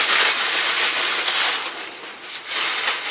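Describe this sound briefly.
Clear plastic bags crinkling and rustling as pieces of spiced pork fat are packed into them by hand.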